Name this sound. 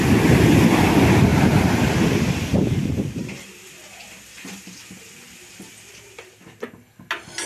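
frying fish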